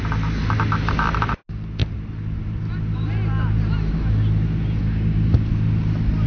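Outdoor football match sound: distant players shouting, loudest near the end, with a few sharp ball-kick knocks. A steady low hum runs underneath, and the sound cuts out for a moment about one and a half seconds in.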